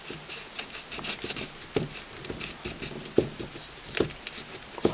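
Knife blade cutting through the top of an Echinopsis cactus stem: irregular soft clicks and scraping, with a few sharper ticks in the second half.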